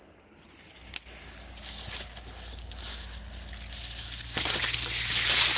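Dry grass and brush rustling and crackling as someone pushes through it on foot, with footsteps, growing louder toward the end. A low steady hum runs underneath from about a second in.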